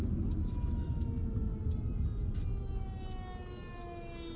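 Siren wail slowly falling in pitch, heard from inside a moving car over a steady road rumble.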